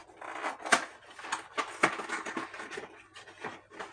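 Kitchen handling clatter: a run of light knocks, clicks and scrapes from cookware and utensils being moved about, the sharpest knock about a second in.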